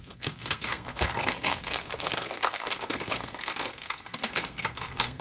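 A sheet of wax paper crinkling and crackling as it is rubbed flat over a paper planner page and then pulled away from it.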